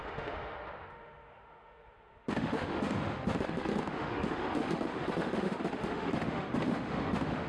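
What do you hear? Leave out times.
Fireworks finale.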